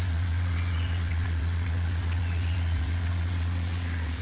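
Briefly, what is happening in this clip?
Steady, loud low mechanical hum, like a running engine or motor, holding one pitch throughout.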